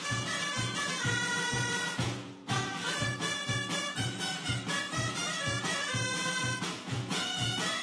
Ensayo semanal de los Grallers de Sant Bartomeu.
St Bartomeu del Grau, Spain, 21 July